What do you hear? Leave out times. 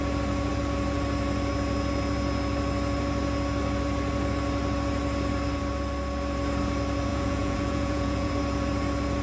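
Whirlpool front-loading washing machine on its high-speed spin (1400 rpm): a steady motor whine and drum hum that holds one pitch, dipping slightly in level now and then.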